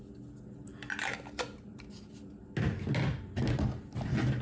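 Handling noise of a knife and its hard plastic sheath being put away: a few faint clicks about a second in, then a run of loud knocks and rattles from about three seconds in.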